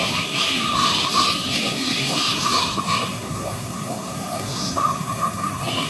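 Birds calling: short wavering whistled phrases repeated several times, with a busy chatter of higher chirps over the first half.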